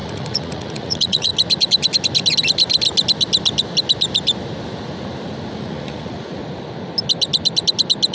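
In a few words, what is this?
lovebird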